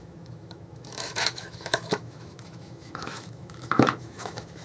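Cardstock and paper being handled on a craft table: a handful of short rustles and light taps, the clearest about one and a half seconds in and again near four seconds.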